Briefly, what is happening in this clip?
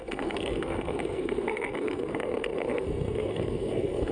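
Longboard wheels rolling fast on asphalt: a steady, loud rumble that runs on without a break.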